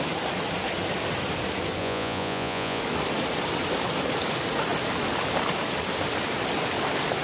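Mountain stream rushing over boulders and small cascades: a steady, unbroken rush of water.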